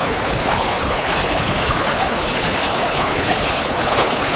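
Steady wash of passing motorboats, engine noise and water churned by their wakes, with wind buffeting the microphone.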